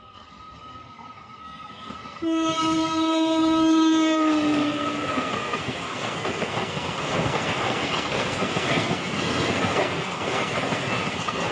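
An Indian Railways EMU local train approaching and sounding its horn in one long blast of about three seconds, its pitch sagging slightly near the end, then its coaches running past close by with a loud, steady rush of wheel and track noise.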